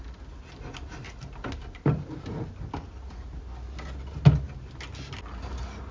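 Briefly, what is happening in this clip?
Handling noise from a desktop PC's steel case and internal cables: scattered clicks and knocks.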